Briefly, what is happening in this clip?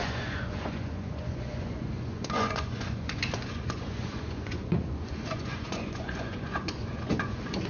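Irregular light clicks, taps and rattles of hands handling small metal and plastic parts in a car's engine bay, over a low steady hum.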